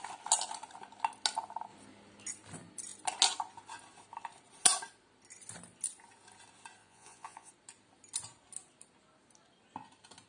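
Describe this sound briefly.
Bitter gourd slices dropped by hand into a stainless steel bowl of spiced flour mix.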